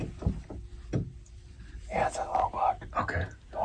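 Hushed, whispered speech, mostly in the second half. It follows a few faint clicks and rustles in the first second or so.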